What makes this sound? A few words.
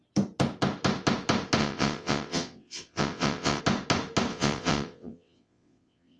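hammering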